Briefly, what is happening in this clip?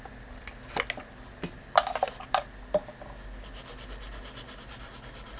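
A freshly soldered phone circuit board being scrubbed clean with a brush: rubbing strokes with scattered small clicks.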